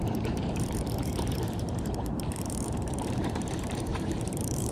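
Spinning reel, a Shimano Stradic CI4+, ratcheting with a rapid run of fine clicks while a hooked trout is played in close to the landing net.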